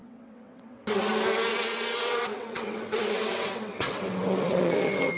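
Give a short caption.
A rally car's engine fades steadily as it drives away.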